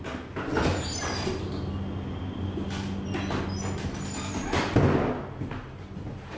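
A door being opened with squeaking and rattling, then shut with one sharp bang about four and a half seconds in. A steady low hum runs underneath.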